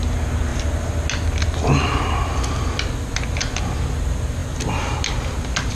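Scattered light metallic clicks and clinks of hand tools and engine parts being handled on a two-stroke dirt bike engine during a top-end rebuild, with two brief sliding sounds, about two seconds in and again near five.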